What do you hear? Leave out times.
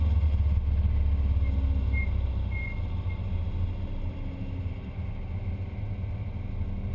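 Air-cooled flat-four engine of a VW Type 2 bay-window bus running on the road, its pitch dipping and climbing as the speed changes.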